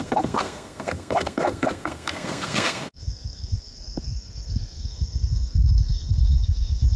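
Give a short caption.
Riverside evening ambience: rapid, rhythmic clicking with a few short bird calls.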